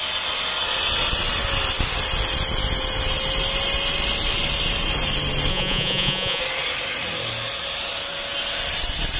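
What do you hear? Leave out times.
Handheld angle grinder with a cutting disc running loud against a masonry wall, the disc grinding a groove and the motor's whine wavering up and down as the load changes.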